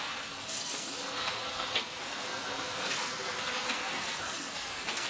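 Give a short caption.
Machinery on a sheet-metal tank production line running.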